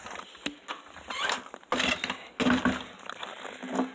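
Crunching footsteps in hard-frozen snow, irregular, with a few louder crunches and scrapes near the middle.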